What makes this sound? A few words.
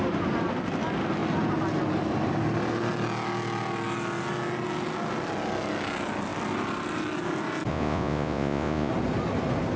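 race truck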